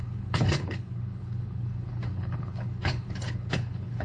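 A black plastic part knocking and clattering against a diamond-plate aluminium box as it is pushed into place: a cluster of knocks just under a second in, then a few single knocks near the end. A steady low hum runs underneath.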